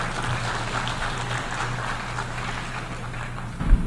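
Audience in a large hall applauding steadily after a speech ends.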